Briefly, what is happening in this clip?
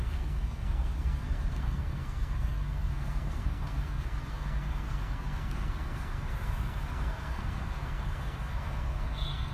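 Steady low rumble of outdoor background noise like distant road traffic.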